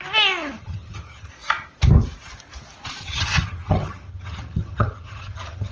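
Handling noise: a few knocks and thumps, the loudest about two seconds in, with scraping as a toddler handles a cardboard cat scratcher and the cat tree. About half a second in there is one short, arching vocal sound.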